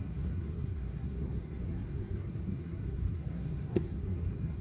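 Steady low rumble inside the cabin of a Boeing 737-800 airliner standing at the gate, with a single short sharp knock about four seconds in.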